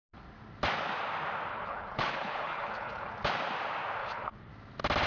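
Colt Pocketlite .380 ACP pistol fired downward into open water: three shots about 1.3 seconds apart, each followed by a long rush of noise, then a quick cluster of several bangs near the end.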